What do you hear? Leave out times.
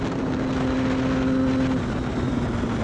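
Triumph Street Triple's three-cylinder engine through a Leo Vince GP aftermarket exhaust, heard from on the bike while riding.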